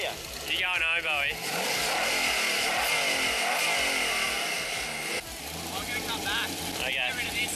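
A hot rod roadster's exposed carburetted engine is revved, its pitch sweeping up and down for a few seconds, then settles to a steady idle about five seconds in.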